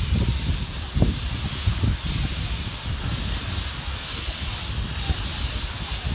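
Narrow-gauge saddle-tank steam locomotive Marchlyn drifting in with a goods train, steam hissing steadily from its open cylinder drain cocks over a low rumble.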